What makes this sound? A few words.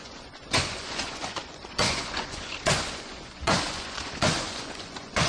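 footsteps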